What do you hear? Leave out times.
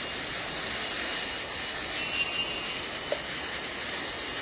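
Steady high-pitched drone of a tropical rainforest insect chorus.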